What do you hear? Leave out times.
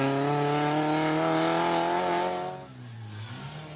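Race car engines running at high revs as cars speed past on the track.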